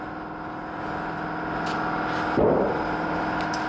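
An engine runs steadily under the noise of the fire. About two and a half seconds in there is a single loud dull bang from the burning firehouse.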